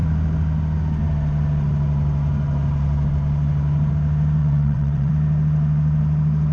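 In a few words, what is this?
vehicle engine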